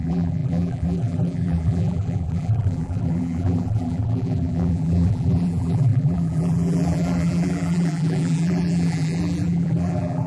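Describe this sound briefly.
Engines of banger racing cars revving hard on a dirt track, several at once, their pitch rising and falling as they accelerate and back off for the corners.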